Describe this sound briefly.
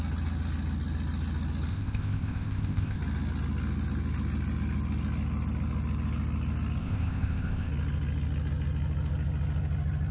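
Chevrolet Silverado pickup's engine idling steadily just after a cold start, its exhaust running through long-tube headers and true dual pipes with no catalytic converters and no mufflers, giving a loud, deep rumble.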